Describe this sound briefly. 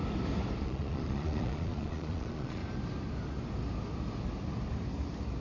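R142 subway train rolling away along the elevated line, its steel wheels clattering over the rail joints with a faint intermittent squeal, fading slowly.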